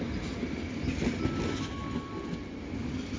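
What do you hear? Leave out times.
Intercity passenger coaches rolling past at low speed: a steady rumble of wheels on rail with clicks over the track joints, and a few brief tones.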